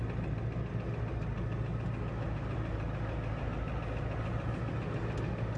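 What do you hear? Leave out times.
Ford diesel truck engine running steadily at an even speed, with no exhaust system or muffler fitted.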